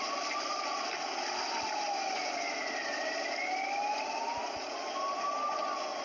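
Emergency-vehicle siren wailing, its pitch slowly rising and falling about once every four seconds, over a steady rushing background.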